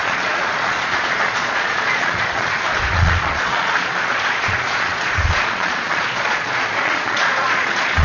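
Large audience applauding steadily: a dense, even wash of many people clapping.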